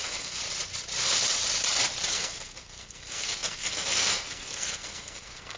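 Plastic packaging crinkling and rustling in bursts as an item is handled and pulled out of its bag, loudest in the first two seconds, with a sharp snap about two seconds in.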